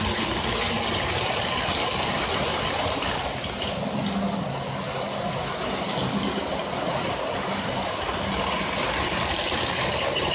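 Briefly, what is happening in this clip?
Model trains running on a layout.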